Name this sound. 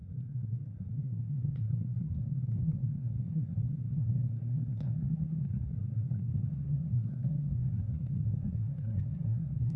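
rumble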